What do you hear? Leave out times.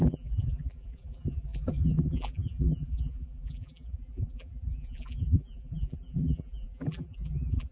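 Rumbling wind noise and water sounds around a small wooden boat, with scattered knocks and clicks from the hull and the handline being worked.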